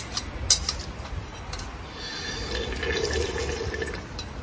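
Fish soup being drunk straight from a tilted stainless steel pot: liquid sloshing against the metal and swallowing. A few light clicks come in the first second, and a longer stretch of drinking runs from about two seconds in to four.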